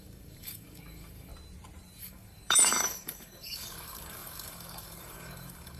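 Metal clinks from a motorcycle drive chain and a chain-breaker tool being handled: a few light clicks, then one sharp, loud metallic clink with a brief ring about two and a half seconds in.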